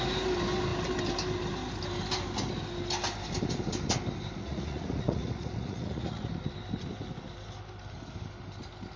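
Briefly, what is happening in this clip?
Belarus 510 tractor's diesel engine running under load as it pulls a disc harrow across a field. It is loudest as the tractor passes close by.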